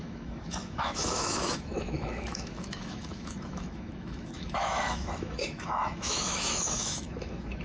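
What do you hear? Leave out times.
Close-miked mouth slurping and chewing spicy instant noodles: wet smacking and small clicks.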